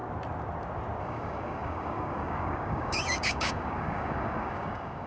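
Steady outdoor background noise, with a quick run of about four high, wavering squeaks a little past halfway through.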